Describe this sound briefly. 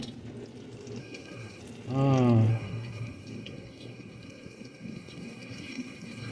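Hot oil sizzling steadily in a cast-iron skillet as battered green tomato slices fry, with small clicks and scrapes.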